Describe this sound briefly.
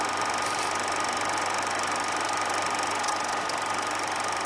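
Steady mechanical whirring like a small motor running, unchanging throughout.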